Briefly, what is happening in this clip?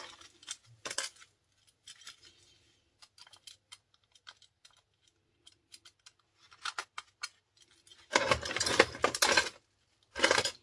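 Small plastic and metal parts of electrical fittings clicking and clattering as they are unscrewed and pulled apart with a screwdriver for their brass and copper. Scattered sharp clicks throughout.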